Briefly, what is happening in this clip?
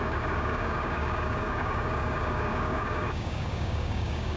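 Cessna 172S's four-cylinder Lycoming engine and propeller droning steadily, heard inside the cabin.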